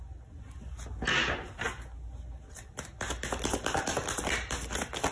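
Tarot cards handled on a tabletop: one sharp slap of a card about a second in, then a run of quick clicks and taps through the second half.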